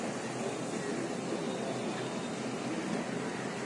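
Steady hiss of oil bubbling in a large iron kadai as beef bondas deep-fry.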